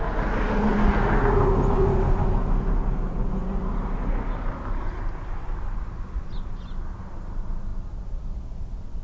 Sound effects > Vehicles
Car Passing
car, driveby, road, automobile, passing, driving